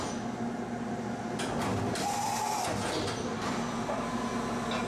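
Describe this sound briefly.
Okuma Howa Millac 438V CNC vertical machining center running a looping program with no workpiece: a steady machine hum.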